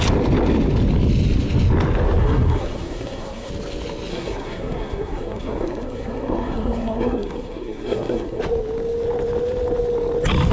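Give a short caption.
Onewheel electric board's hub motor whining steadily as it rolls along a dirt trail.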